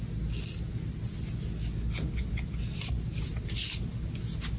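A few faint, crisp snips and paper rustles: scissors trimming a strip of paper shorter.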